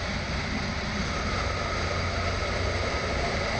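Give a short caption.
Adventure motorcycle riding at a steady speed: a continuous engine drone mixed with a rush of noise.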